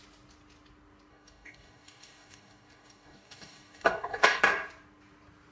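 A faint steady hum with scattered small ticks, broken just after three and a half seconds in by a loud burst of clinking and clattering that lasts under a second.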